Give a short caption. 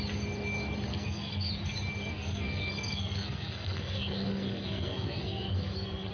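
Outdoor tree-canopy ambience.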